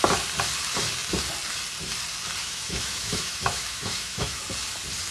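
Chopped vegetables sizzling in oil in a nonstick frying pan, with a spatula scraping and knocking on the pan at irregular moments as they are stir-fried.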